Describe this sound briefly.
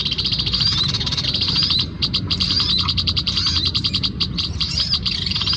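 Bird-lure recording played through a speaker: a dense, unbroken chatter of quick high chirps from many small birds, dominated by olive-backed sunbird calls.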